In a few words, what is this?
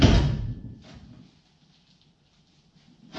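trailer hitch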